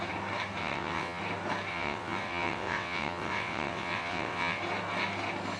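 A spoon stirring thick curry-leaf porridge in a granite-coated pot, with faint irregular scrapes and ticks over a steady low hum.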